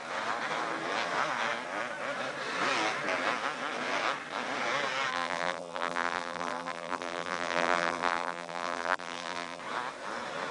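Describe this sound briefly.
A pack of 250cc two-stroke motocross bikes racing close together, many engines overlapping, their pitch rising and falling as the riders rev and shift through a corner.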